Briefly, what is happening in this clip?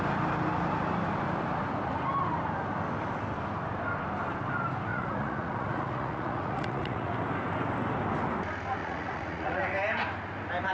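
Street traffic with indistinct voices: a steady wash of road noise.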